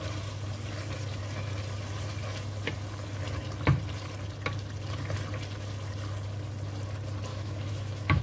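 Wooden spoon stirring a simmering tomato stew in a square non-stick pan, the stew sizzling, with a few sharp knocks of the spoon against the pan, the loudest about three and a half seconds in and near the end. A steady low hum runs underneath.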